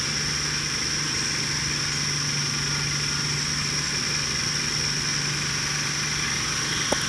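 A generator engine running steadily with a constant low hum, under a steady high drone of insects; a single click near the end.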